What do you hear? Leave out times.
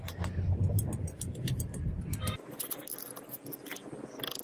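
Small irregular clicks, taps and scrapes of a metal trowel working clay onto a steel blade wrapped in wire.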